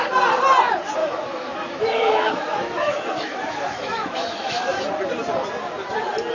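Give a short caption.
Many people talking at once in a crowded room.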